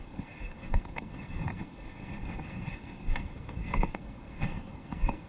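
Footsteps of hikers walking down a dirt trail, with the camera jostling: irregular thuds and scuffs, roughly one a second.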